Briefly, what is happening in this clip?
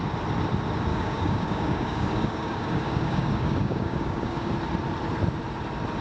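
Fassi F140 truck-mounted knuckle-boom crane working its hydraulics as the boom is raised and unfolded, driven by the truck's running engine.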